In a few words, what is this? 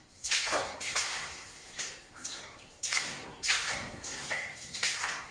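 footsteps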